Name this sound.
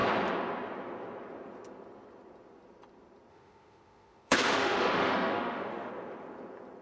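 gunshot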